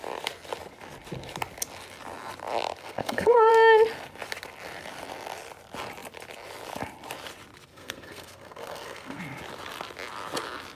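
Stiff vinyl of a zip bag crumpling and crinkling under the hands as it is forced right side out, with many small clicks and rustles. About three and a half seconds in there is one short, high-pitched strained hum of effort, the loudest sound.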